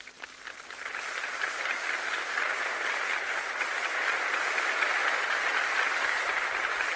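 Applause from a huge open-air rally crowd, swelling about a second in and dying away near the end, heard on an old 1942 recording.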